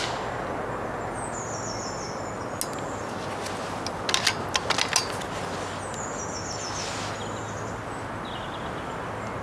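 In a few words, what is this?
birds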